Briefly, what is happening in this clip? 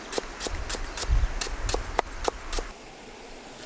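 Cleaver chopping on a wooden chopping board.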